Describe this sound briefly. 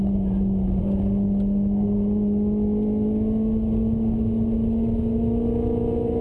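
Honda S2000's four-cylinder engine through a Mugen exhaust under hard load on track, heard from inside the cabin over road and wind noise.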